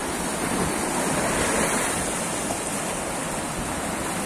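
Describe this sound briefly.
Sea waves washing against and over the edge of a concrete sea wall, breaking into foam.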